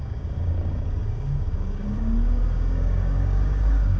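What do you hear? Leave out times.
Turbo diesel engine of a Fuso Canter light truck heard from inside the cab, running low and steady.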